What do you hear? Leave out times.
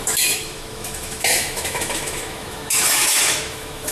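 Metal saucepan and kitchen utensils clattering on the counter: a few separate clinks and knocks.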